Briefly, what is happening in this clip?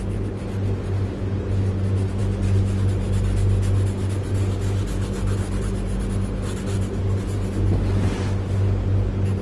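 Coloured pencil scratching rapidly back and forth on paper, shading in an area of colour in a steady stream of short strokes, over a steady low hum.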